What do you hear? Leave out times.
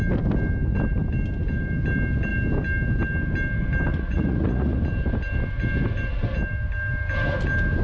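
Level-crossing warning bell ringing steadily with rapid, evenly repeated strokes, over a continuous low rumble.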